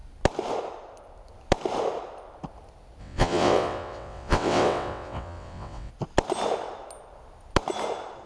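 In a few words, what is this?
rifle gunshot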